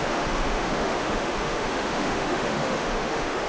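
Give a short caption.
Steady rushing of a mountain river through a rock gorge, an even roar of water with no breaks.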